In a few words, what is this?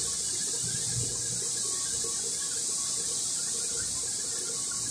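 background hiss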